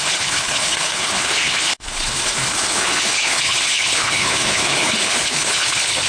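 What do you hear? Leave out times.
Small bilong-bilong (moonfish) frying in oil in a metal wok, a steady sizzle, with a few light clicks of a spatula and tongs against the pan.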